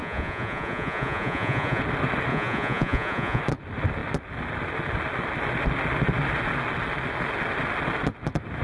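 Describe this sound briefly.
Fireworks display.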